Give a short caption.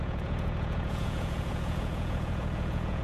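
Steady engine idling hum, like a truck or tractor engine.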